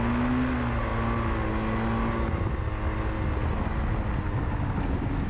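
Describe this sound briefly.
Powered parachute's Rotax 503 two-stroke twin engine and pusher propeller running at low throttle while the cart rolls on the ground.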